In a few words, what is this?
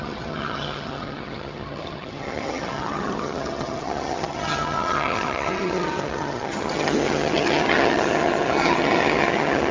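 room ambience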